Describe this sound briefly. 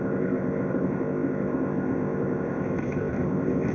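Cabin noise of a Boeing 737-800 climbing out, heard from over the wing: its CFM56-7B turbofans running steadily at climb thrust, a constant rush of air with a few steady hum tones underneath.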